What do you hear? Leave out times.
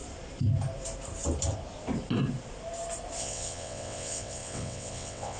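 Gullash (phyllo) pastry sheets being handled and pressed into a baking dish: soft rubbing and rustling.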